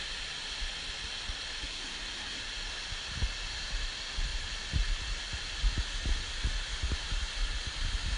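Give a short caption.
Waterfall: a steady rushing hiss of falling water, with scattered irregular low thumps throughout.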